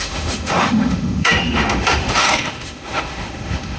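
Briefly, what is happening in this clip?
Light metallic clicks and scrapes of metal trampoline frame tubes being handled and slotted together, a few separate knocks spread through.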